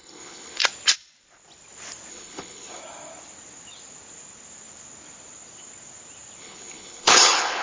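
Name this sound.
pistol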